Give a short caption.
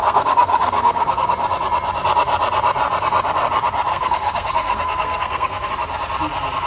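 HO-scale model steam locomotive running with a fast, breathy steam chuff from its onboard sound system.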